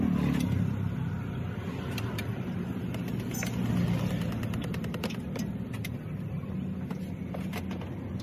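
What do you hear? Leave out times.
Street traffic passing in a steady low rumble, with scattered light clicks and knocks.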